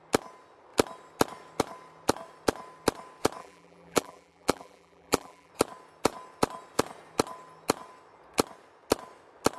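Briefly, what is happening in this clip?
Calico M900 9mm semi-automatic carbine firing a long string of single shots through its 50-round helical magazine.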